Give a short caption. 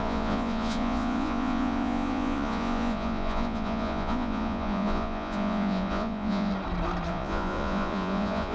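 Citroën Saxo F2000/13 rally car's four-cylinder engine driven hard at full race pace, heard from inside the cabin. The engine note climbs steeply through each gear and drops sharply at every upshift, easing off and coming back on for corners a few times.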